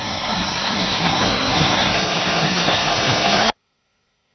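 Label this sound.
waterfall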